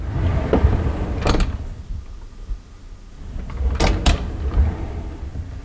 Sound effects > Objects / House appliances
Rolling Drawer 06
drawer, dresser, open